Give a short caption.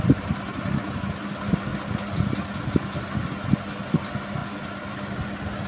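Panasonic F-560Z2 56-inch industrial ceiling fan running at high speed, with a steady motor hum and a rush of moving air.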